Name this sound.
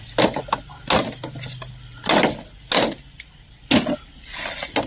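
chopping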